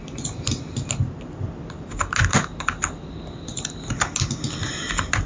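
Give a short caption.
Computer keyboard keys tapped in short, irregular clusters of clicks, as shortcuts and values are typed.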